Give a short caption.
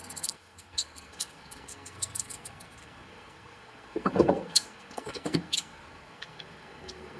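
Small metal hardware and hand tools handled up close.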